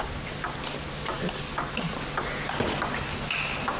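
Table tennis rally: the ball clicks sharply off the table and the bats in quick alternation, about two to three strikes a second, many in close bounce-and-hit pairs.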